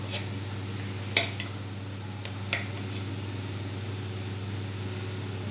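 A spoon clicks against the serving dish a few times as cooked biryani rice is moved about, the two loudest clicks about one and two seconds in, over a steady low hum.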